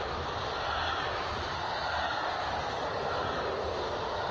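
Intermodal freight train of pocket wagons carrying lorry trailers rolling past close by: a loud, steady rush and rumble of wheels on rail.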